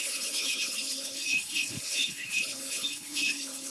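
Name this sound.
angle grinder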